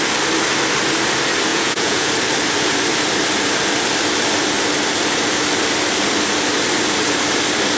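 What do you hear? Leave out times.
Granite block cutter's large circular saw blade grinding steadily through a granite block under a spray of cooling water: an even rushing noise of blade and water, with a faint steady hum underneath.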